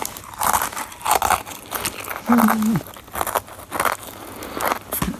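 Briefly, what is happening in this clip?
Dry, salty pretzel sticks being crunched and chewed in irregular bouts, with short pauses between mouthfuls.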